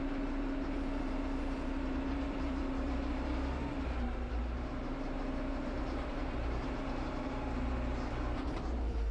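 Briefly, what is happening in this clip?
Tractor engine running steadily while the tractor drives, heard from inside the cab: a loud, deep, continuous engine sound with a hum that fades in and out and shifts a little in pitch.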